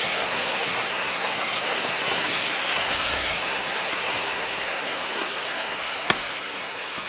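Steady rush of flowing water from the rocky stream at the waterfall. There is a single sharp click about six seconds in.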